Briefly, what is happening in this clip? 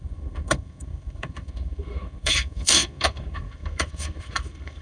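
Scattered light clicks and taps of a laptop's thin metal RAM shield being pulled up off its tabs and handled.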